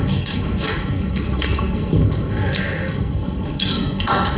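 Eating noises at the table: chewing and fingers squishing and mixing rice on plates, with scattered small clicks and two sharper clicks near the end.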